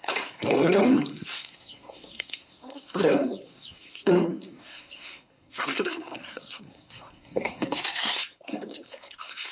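Water splashing and sloshing as a plastic mug is dipped into a steel bucket of water and lifted out, in several separate splashes.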